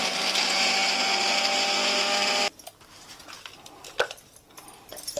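Electric mixer grinder running with its stainless-steel jar dry-grinding fox nuts (makhana), a steady motor whine that cuts off suddenly about two and a half seconds in. A few light metal knocks follow as the steel jar is tipped over a steel plate to empty the powder.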